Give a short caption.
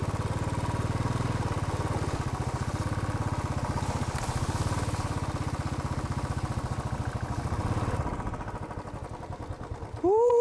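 Royal Enfield Classic 350's single-cylinder four-stroke engine running at low speed off-road through mud, with its firing pulses clearly separate. The throttle opens and closes.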